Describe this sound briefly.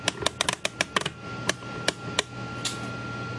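Ratchet of an Ollie Baker-type clock mainspring winder clicking as its crank is turned.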